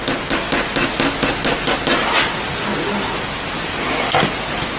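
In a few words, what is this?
pencil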